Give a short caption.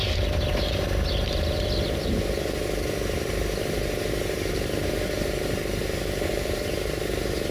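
Steady low mechanical hum with a constant drone.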